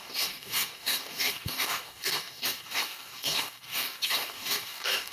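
Metal ladle scraping and knocking against a metal wok while stirring a thick sauce, in quick repeated strokes about three a second.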